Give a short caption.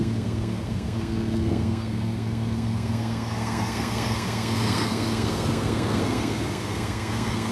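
Steady drone of a fishing boat's diesel engine running under way, over a wash of surf and wind noise.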